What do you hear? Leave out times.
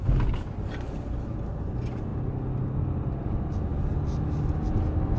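A car driving, heard from inside the cabin.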